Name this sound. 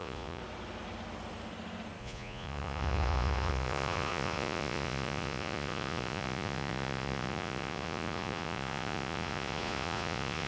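truck engine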